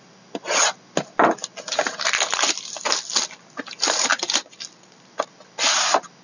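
Plastic shrink-wrap being torn off a sealed cardboard trading-card hobby box and crumpled in the hand, in irregular bursts of crinkling and crackling with sharp little clicks, as the box is handled and opened.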